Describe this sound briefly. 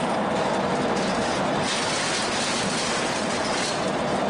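Cabin noise of a Blue Bird CS transit bus travelling at highway speed: its Cummins ISC diesel running steadily under road and wind noise, with many small clicks and rattles.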